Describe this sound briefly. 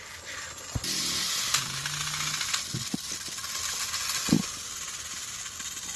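Battery-powered motorized Thomas & Friends toy engines pushing against each other on plastic track.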